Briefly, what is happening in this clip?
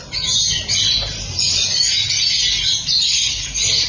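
Caged lovebirds chattering: a busy stream of rapid, high-pitched chirps with brief pauses.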